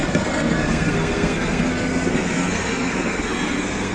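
ČSD class 751 'Bardotka' diesel locomotive running with a steady low drone as it hauls passenger coaches slowly past. The engine gives way to the rumble of the coaches rolling by.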